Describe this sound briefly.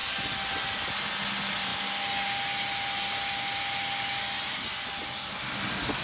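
Brandt Ambition 1440 C edgebander running with a steady motor hum and whine as a panel feeds through.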